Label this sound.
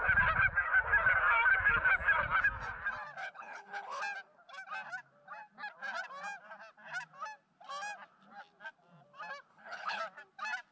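goose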